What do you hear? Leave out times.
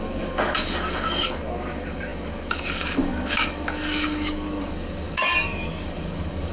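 Stainless-steel bowls clinking and knocking against each other at irregular moments as mawa is scraped from a small steel bowl into a larger one.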